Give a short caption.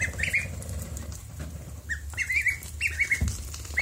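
Ducklings peeping.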